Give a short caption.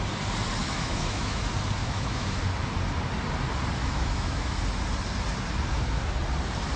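Steady city road traffic.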